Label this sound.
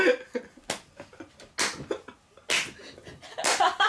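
laughter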